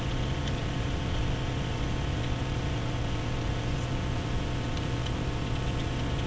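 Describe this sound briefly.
Loud, steady electrical mains hum with many evenly spaced overtones, with faint, irregular keyboard key clicks of typing over it.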